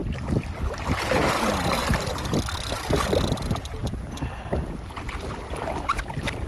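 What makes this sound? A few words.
shark splashing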